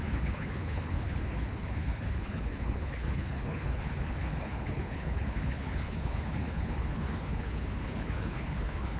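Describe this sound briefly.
Outdoor city street ambience.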